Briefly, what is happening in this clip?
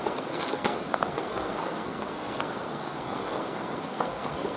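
Steady patter of light rain, with a few faint ticks.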